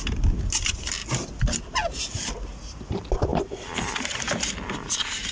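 Small plastic clicks, scrapes and rattles of hands working a car door's window-switch panel and its plastic wiring connector, with a louder knock about three and a half seconds in.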